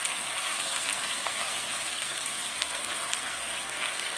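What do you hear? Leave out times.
Chawli (amaranth) leaves sizzling in very hot garlic-tadka oil in a clay pot, just after being added: a steady hiss that slowly dies down.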